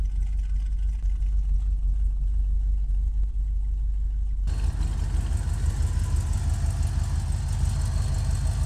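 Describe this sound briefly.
A 1978 Ford camper van's engine idling steadily.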